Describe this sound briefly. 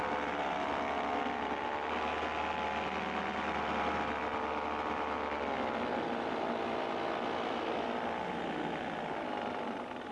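Paramotor's two-stroke engine and propeller running in flight, the engine note dropping and picking up again as the throttle changes.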